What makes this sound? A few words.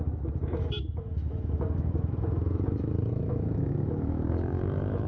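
motorcycle engine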